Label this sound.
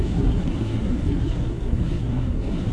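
wind noise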